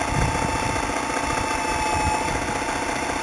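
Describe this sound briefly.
Hydraulic pump of a radio-controlled miniature CAT 320 excavator whining steadily, its pitch dipping briefly now and then as the arm works under load digging soil. Irregular low rumbles and knocks from the machine's movement run underneath.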